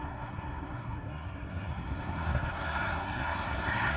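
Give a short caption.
Airbus A380's four jet engines on final approach with landing gear down, the roar building as the airliner nears, with whining fan tones that slide in pitch as it passes over.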